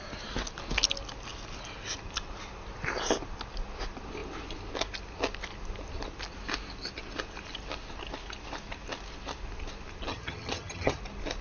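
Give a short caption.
A man chewing and biting with his mouth close to the microphone as he eats rice and fish by hand, with scattered sharp clicks and crunches.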